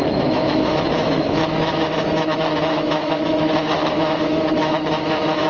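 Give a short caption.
DJI Flame Wheel F450 quadcopter's motors and propellers whining, heard close up from on board.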